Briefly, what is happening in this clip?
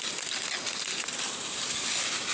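Bauer hockey skate blades scraping and gliding on outdoor rink ice: a steady hiss full of small clicks.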